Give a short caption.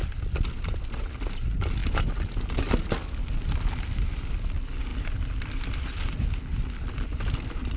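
Giant Trance full-suspension mountain bike riding over dirt singletrack and roots.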